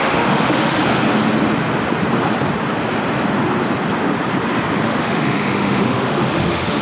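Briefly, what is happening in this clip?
Steady wind buffeting the microphone, mixed with the wash of waves on the water.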